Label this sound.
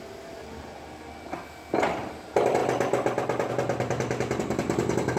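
hydraulic breaker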